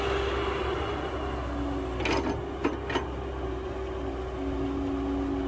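Heavy diesel construction machinery running steadily with a steady whine, and three sharp knocks about halfway through.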